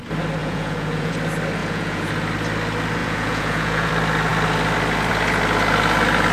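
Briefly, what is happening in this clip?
Small compact tractor's engine running steadily as the tractor drives slowly toward and close past the listener, growing louder.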